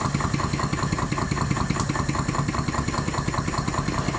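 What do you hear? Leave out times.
Stuart 10H model steam engine running with a fast, even beat.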